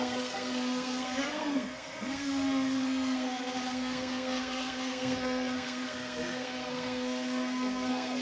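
Feilun FT009 RC racing boat's brushless electric motor running with a steady high whine, dipping briefly in pitch about two seconds in and coming back up as the throttle is eased and reapplied.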